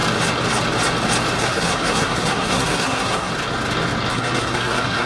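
Metal lathe running steadily with a constant hum as a cutting tool turns down a rusty, splined scrap-steel shaft.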